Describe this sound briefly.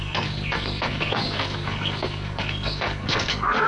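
Horse hooves clip-clopping in an uneven run of sharp clicks.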